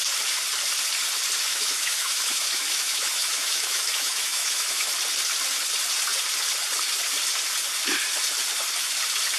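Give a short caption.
Small waterfall spilling down a mossy rock face: a steady, even rush of falling water.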